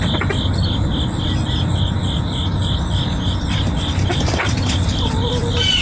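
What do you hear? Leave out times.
Crickets chirping in a steady, fast-pulsing high trill, with scattered sharp clicks and taps and a few short chirping calls.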